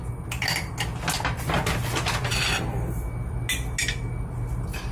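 A series of light clicks and clinks: hard objects knocking together about ten times, a couple of them with a brief ring, and a short rustling scrape about two and a half seconds in.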